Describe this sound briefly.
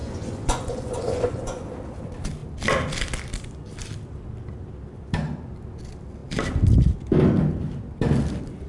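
Kitchen knife cutting small red onions on a wooden chopping board: irregular sharp knocks of the blade striking the wood, with softer rustle and scraping as the papery skins are trimmed and peeled.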